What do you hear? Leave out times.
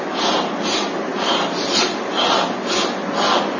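Chalk on a chalkboard drawing a zigzag line.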